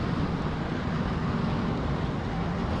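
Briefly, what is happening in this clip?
H0-scale model passenger train running close by on sectional track.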